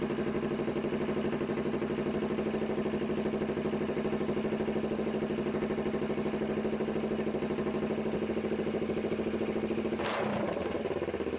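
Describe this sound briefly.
Kawasaki Vulcan S 650's parallel-twin engine breathing through a new Danmoto Highwayman aftermarket full exhaust, started for the first time.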